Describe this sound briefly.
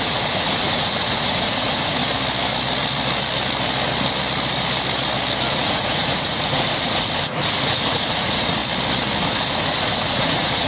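80 hp Le Rhône World War I rotary engine of a Sopwith Pup running on the ground.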